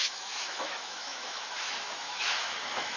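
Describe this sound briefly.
Steam locomotive blowing off steam in a loud, steady hiss, the jet escaping low from its cylinder drain cocks.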